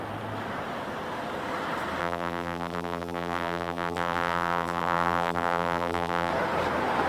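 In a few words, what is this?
jet airliner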